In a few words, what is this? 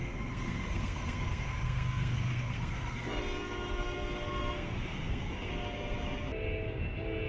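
train horn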